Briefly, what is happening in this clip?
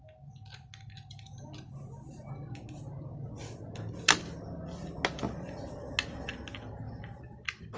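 Rapid scraping and rubbing from hands working small solar floodlight parts against a wooden table.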